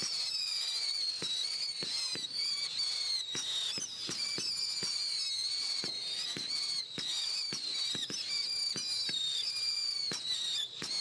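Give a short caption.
Piromax PX0216 'Scream' 84-shot 8.5 mm roman candle firing continuously.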